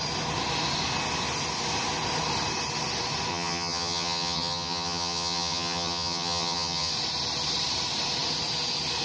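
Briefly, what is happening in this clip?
Turbofan engines of a twin-engine jet airliner running at taxi idle as the aircraft rolls slowly in to park: a steady whine made of several high, unchanging tones over a rushing hiss.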